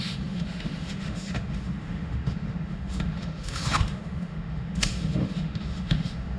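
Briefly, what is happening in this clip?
Hand work on leather: a string of short scrapes and taps from tools and material being handled, over a steady low hum.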